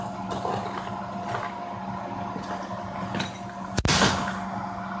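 Traditions Ironside model cannon firing a black-powder charge with a paper wad and no ball: a single short bang about four seconds in, not nearly as loud as expected.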